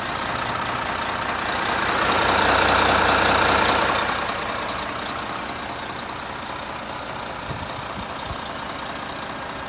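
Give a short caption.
Renault T460 tractor unit's 11-litre six-cylinder diesel engine idling steadily.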